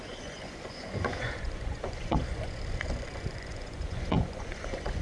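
Choppy water lapping against a kayak with a low wind rumble, broken by a few sharp clicks, the loudest about four seconds in.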